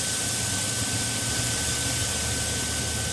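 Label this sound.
capacitor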